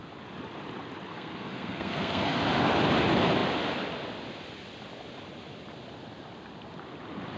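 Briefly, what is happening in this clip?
Small ocean waves breaking and washing up the sand.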